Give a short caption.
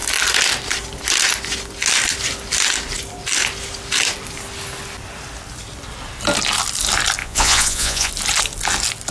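A wooden spoon stirring raw minced beef and chopped onion in a glass bowl: wet, crackling scraping and squishing.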